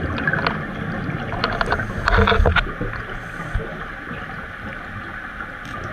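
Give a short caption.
Muffled underwater sound of scuba divers breathing through regulators, with irregular louder bursts of exhaled bubbles gurgling up.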